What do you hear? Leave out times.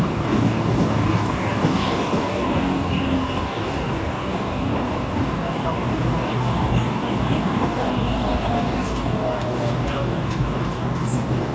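Sydney Trains Waratah A-set double-deck electric train pulling into the platform and slowing.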